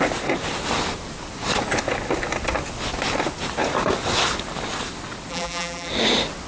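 Handling noises as a skimmer bream is lowered into a keepnet: a scattered run of small clicks, taps and rustles, busiest in the middle, with a short breathy rustle near the end.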